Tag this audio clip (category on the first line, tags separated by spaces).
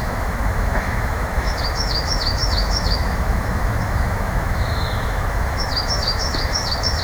Soundscapes > Nature
field-recording alice-holt-forest phenological-recording meadow